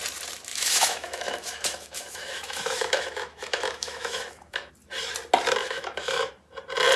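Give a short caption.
Paper crinkling and rustling, handled almost continuously with irregular short pauses, as packing paper is pulled out of a small handbag.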